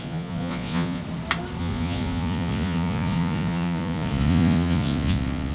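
Sharp snaps of plastic clips as a smartphone's back midframe cover is pried off with metal tweezers: two distinct clicks about a second and a half apart, over a steady low hum.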